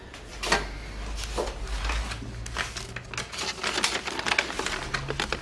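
A dense, irregular run of soft clicks and rustles, starting about half a second in, over a low steady hum.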